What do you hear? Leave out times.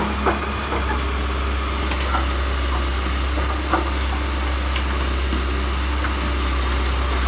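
Heavy construction equipment engines running steadily at idle.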